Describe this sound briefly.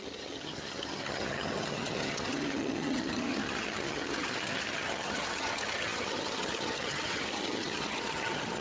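A G-scale model train passing on the adjacent track: a steady rolling rumble with many rapid wheel clicks.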